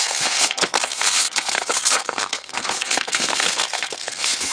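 Yellow padded paper mailer envelope being handled, with close, continuous crinkling and rustling made of many small crackles.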